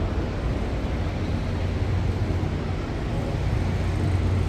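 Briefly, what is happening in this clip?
Steady ambience of an airport terminal hall: an even hiss over a low hum, with no clear voices or events standing out.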